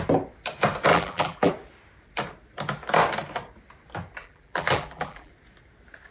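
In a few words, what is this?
makeup items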